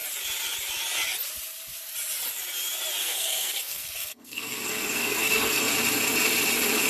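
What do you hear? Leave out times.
An angle grinder with a cut-off disc cuts through a copper-and-steel cu mai billet clamped in a vise.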